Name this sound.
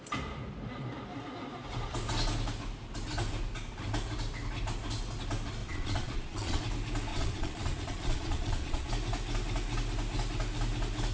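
car engine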